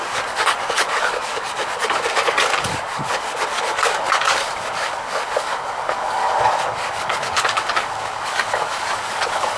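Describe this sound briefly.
A cloth rag rubbing and wiping over the metal tank of a small air compressor, cleaning off grime. It makes an irregular swishing with scattered small scrapes and knocks.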